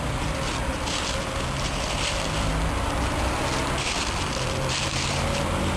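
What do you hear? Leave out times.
A car engine idling steadily, with a few crunching footsteps on dry fallen leaves.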